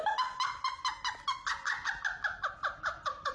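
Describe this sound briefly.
A person's shrill, rapid laughter: a rising squeal.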